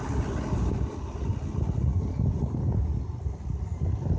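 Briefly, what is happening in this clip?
Engine and road noise from inside the open, canopied passenger area of a moving truck. It is a heavy low rumble that rises and falls.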